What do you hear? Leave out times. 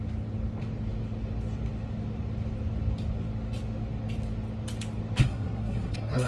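Steady low mechanical hum, like a running household appliance.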